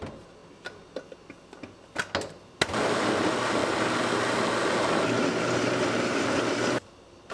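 Blender with a stainless steel jug switched on with a click about two and a half seconds in, running steadily for about four seconds as it purées whole garlic cloves with minced garlic and ginger, then cutting off suddenly. A few light knocks and clicks come before it starts.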